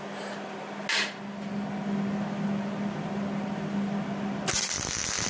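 MIG welder striking an arc on steel plate: a dense, loud crackle for about a second near the end, after a single sharp click about a second in.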